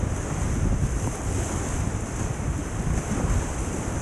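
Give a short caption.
Whitewater rapids rushing and splashing around a kayak as it is paddled through, with heavy wind rumble on the microphone.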